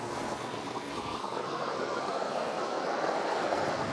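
Steady rush of wind and water from a fishing boat running at speed over the sea, building louder about three seconds in, with the engine's hum faint underneath.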